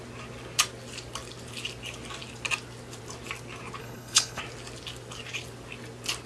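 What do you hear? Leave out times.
Close-up chewing and mouth sounds of a man eating barbecued baby back ribs off the bone: irregular wet smacks and small clicks.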